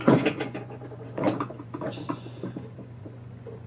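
Small clicks and clatters of makeup containers and brushes being rummaged through while she searches for a brush and highlighter, coming in irregular clusters, with a brief high squeak about halfway.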